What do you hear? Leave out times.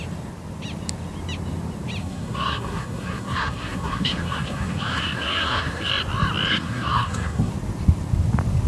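Prairie dogs giving alarm calls at a dog: many short, sharp barks repeated rapidly, several animals calling over one another in two dense bouts with scattered calls between.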